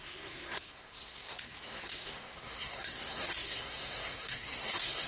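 Automatic food-forming machine running and cutting dough wrappers: a steady mechanical hum with sharp clicks and clacks about twice a second.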